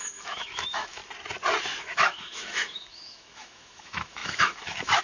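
Bernese mountain dog making excited breathy huffs, a rapid irregular run of short sounds.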